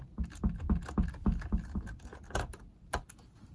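Small screwdriver turning screws loosely into the circuit board of a vintage Sanyo M3330 personal cassette player: a quick, irregular run of light clicks and ticks that stops about three seconds in.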